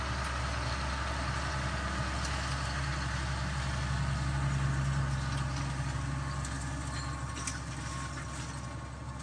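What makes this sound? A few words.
tractor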